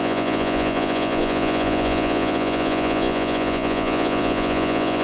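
12cc Whippet model engine running steadily at idle, with a fast, even firing beat.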